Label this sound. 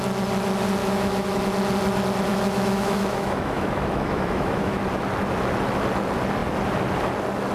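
drone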